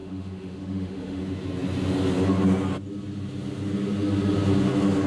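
Scag Cheetah zero-turn mower's engine running as it mows, growing louder as the mower comes closer. The audio is sped up for the timelapse with its pitch corrected, and it jumps abruptly about three seconds in, where the sound drops and then builds again.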